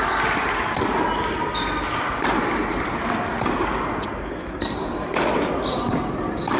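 Tennis rally on an indoor hard court: ball struck by racquets and bouncing on the court, about six sharp pops spaced a second or so apart, ringing in the large hall, with a few short high squeaks between them.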